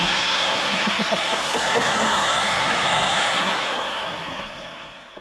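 Large electric drill with a mixing paddle running steadily as it stirs a big vat of pottery glaze. It winds down near the end.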